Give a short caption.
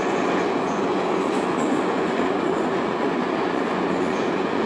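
81-722/723/724 "Yubileyny" metro train running through a tunnel, heard from inside the passenger car: a steady, loud rumble of wheels and running gear.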